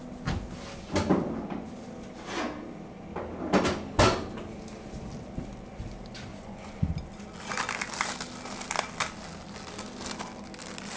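A few sharp knocks and clunks of kitchenware being handled, the loudest about three and a half seconds in. Then, in the second half, plastic cling wrap crinkles as it is peeled off a glass mixing bowl.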